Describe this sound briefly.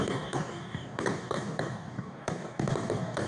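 Aerial firework shells bursting in quick succession, a long run of sharp bangs and crackles.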